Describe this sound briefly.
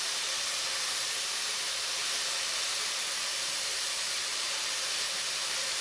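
LB&SCR Terrier 0-6-0 tank locomotive No. 672 Fenchurch blowing off steam: a loud, steady hiss with no exhaust beats.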